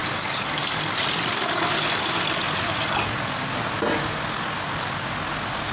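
Water poured from a bowl into a stainless steel saucepan, splashing and filling for about three seconds. About four seconds in, a single sharp knock, the loudest sound.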